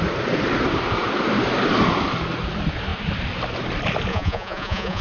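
Small waves washing up on a sandy shore, with one louder wash about two seconds in, and wind buffeting the microphone.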